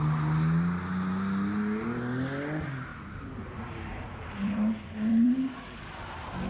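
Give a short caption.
A car's engine repeatedly revving up and dropping back while its tyres skid on wet asphalt, as it is driven hard through a slippery cone course.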